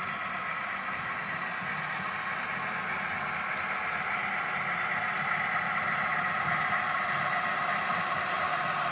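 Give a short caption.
Model diesel locomotives pulling a freight train past at close range.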